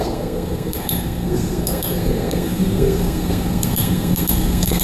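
Computer mouse clicking: several quick, sharp clicks in small groups, over a low steady hum.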